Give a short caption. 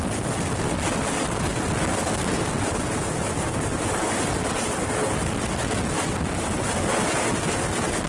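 Sikorsky S-61 helicopter in flight.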